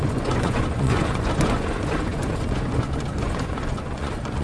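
Minivan driving, heard from inside the cabin: a steady engine and road rumble with frequent small rattles and knocks.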